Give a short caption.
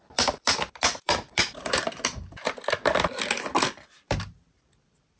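Plastic toy packaging being handled.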